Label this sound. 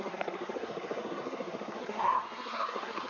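car engine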